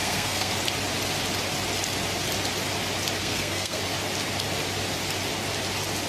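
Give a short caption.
Thunderstorm.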